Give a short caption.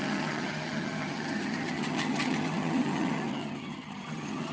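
Automated side-loader garbage truck running while its hydraulic arm lifts and dumps a wheeled bin: a whine that rises and falls in pitch over the engine's running, with several sharp bangs of the bin and arm against the truck.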